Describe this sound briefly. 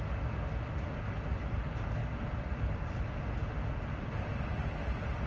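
Steady rumble and rush of a high-speed train heard from inside the passenger cabin while running at speed.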